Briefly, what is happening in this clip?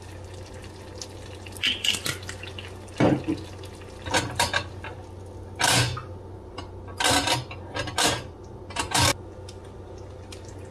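Clinks and knocks of cookware: a stainless frying pan and its glass lid with a metal handle being handled.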